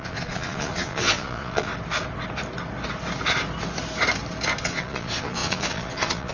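Small scissors snipping through a paper doily sheet in faint, short, irregular cuts, with light paper rustle as the sheet is turned.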